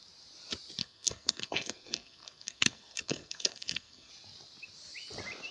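A bare hand scraping and clawing at loose, gravelly soil while digging out a wild yam: an irregular run of scratchy crunches and rustles for about three seconds, then quieter.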